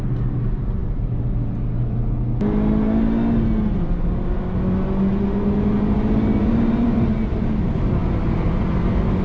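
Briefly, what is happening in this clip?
Honda Civic Type R FK8's 2.0-litre turbocharged four-cylinder engine at full throttle on a race track, heard from inside the cabin.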